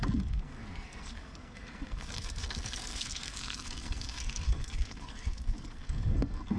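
Water pouring and trickling, strongest from about one and a half seconds in until about five and a half seconds in, with a single sharp click near the end.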